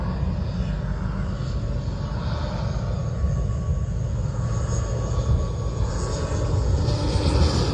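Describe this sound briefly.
Airliner on its landing approach flying over.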